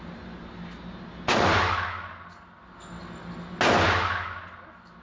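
Two loud pistol shots about two and a half seconds apart, the first about one and a half seconds in, each echoing and dying away over about a second in the enclosed indoor range.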